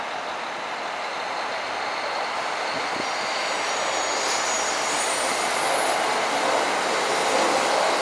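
Northern Ireland Railways CAF-built diesel multiple unit approaching a station platform, its running noise growing steadily louder as it comes in. A faint high squeal comes briefly about four and a half seconds in.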